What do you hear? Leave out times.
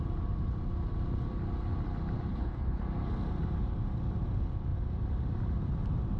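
Motorcycle engine running steadily at an even cruising speed, its pitch and loudness holding level throughout.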